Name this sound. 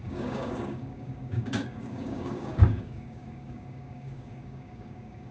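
cooler door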